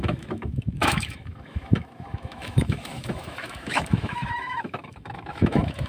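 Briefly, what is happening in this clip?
Nylon gill net being hauled by hand into a small outrigger fishing boat: irregular knocks and clatters of net, weights and fish landing in the hull, with water splashing.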